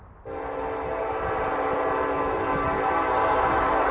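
Diesel freight locomotive's air horn sounding one long blast, several chimes together in a chord. It starts abruptly about half a second in and grows slightly louder as the train approaches.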